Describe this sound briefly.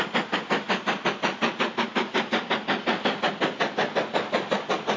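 BR Standard Class 4 tank steam locomotive working hard, its chimney exhaust beating in a rapid, even rhythm.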